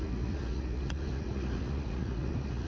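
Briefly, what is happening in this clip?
Wind rushing steadily over the microphone of a camera carried on a moving bicycle, a loud low rumble without any distinct tone.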